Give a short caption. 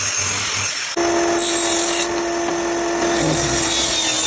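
A run of floor-repair work noises: a steel chisel knocking and scraping at old parquet and adhesive, with scattered short scrapes and taps.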